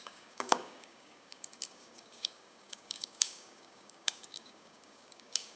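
Sharp, irregular clicks of a camouflage-handled multi-blade pocket knife being handled and its blades pried open, with light handling of a shrink-wrapped box. The loudest click falls around the middle.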